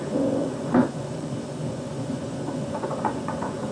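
A single sharp clunk about a second in, over the steady hiss of an old cassette recording, with a few faint ticks near the end.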